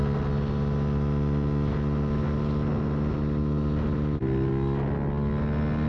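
Pit bike's single-cylinder engine running at steady revs while being ridden. There is a brief dip in the sound about four and a half seconds in, and the engine note shifts near the end.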